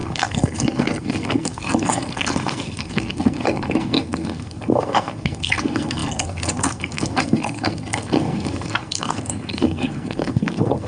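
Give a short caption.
Close-miked wet chewing of a mouthful of rolled-up whole pizza, with a steady stream of small sticky mouth clicks and smacks.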